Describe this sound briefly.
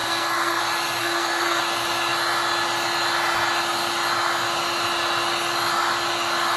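Heat gun switched on.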